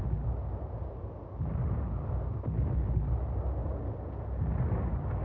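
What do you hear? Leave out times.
Artillery shell explosions on an old film soundtrack.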